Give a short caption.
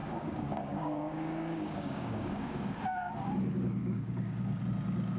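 BMW E46 race car's engine revving.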